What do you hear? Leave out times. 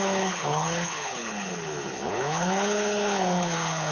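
Stihl MS 210 two-stroke chainsaw cutting through a thick log, the engine held high under load with its pitch dipping and climbing back several times as the throttle is eased and reopened.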